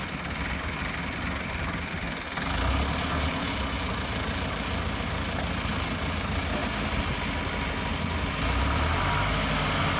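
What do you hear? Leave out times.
John Deere 2755 tractor's 3.9-litre four-cylinder turbodiesel (4239T) running steadily while the tractor is driven.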